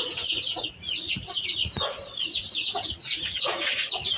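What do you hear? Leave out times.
Chickens calling, a dense, continuous stream of short, high peeping and chirping calls with clucks among them.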